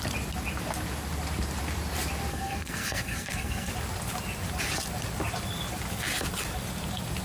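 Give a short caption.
Knife slicing green bananas on a wooden chopping board.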